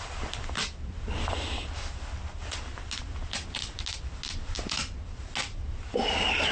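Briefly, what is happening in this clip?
A tight white lab coat strained against the wearer's body and gloved hands: cloth rustling, stretches of tearing, and many sharp snaps of stitches and fabric giving way, in irregular clusters.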